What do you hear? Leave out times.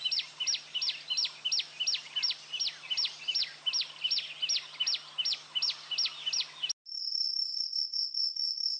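Crickets.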